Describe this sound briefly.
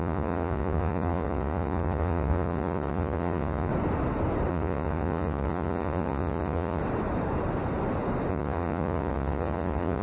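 Water pouring over a river weir and churning in the pool below.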